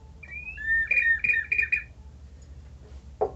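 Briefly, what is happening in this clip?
Small ceramic double-chambered water whistling vessel tilted back and forth, water pushing air through its whistle.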